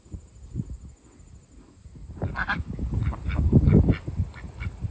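Domestic ducks quacking in a quick run of short quacks that starts about two and a half seconds in; before that only faint low rustling.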